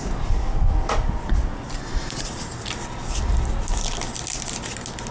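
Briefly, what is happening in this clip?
Foil trading-card pack being handled and torn open: wrapper crinkling and tearing.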